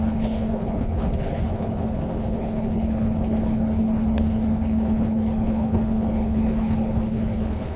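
Inside a Kawasaki Heavy Industries C151 metro train car: a steady electrical hum over a low rumble, with a single sharp click about halfway through. The hum fades near the end.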